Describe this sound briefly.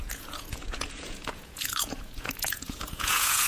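Close-miked chewing of yugwa, Korean fried glutinous-rice cookies coated in puffed rice: a steady run of fine, crisp crackles.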